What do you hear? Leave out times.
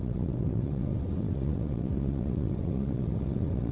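Steady cabin noise of an Embraer 175 airliner in flight: the low roar of airflow and its two GE CF34 turbofan engines, heard from a window seat inside the cabin, with a faint steady whine running through it.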